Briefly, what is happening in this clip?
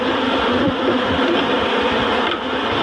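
Dense, steady buzzing of a large honeybee colony clustered inside an opened barrel, heard up close among the bees, with a few brief clicks.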